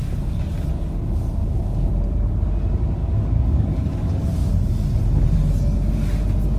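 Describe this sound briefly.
Car driving on a city road, heard from inside the cabin.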